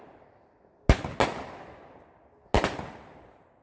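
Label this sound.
firework cake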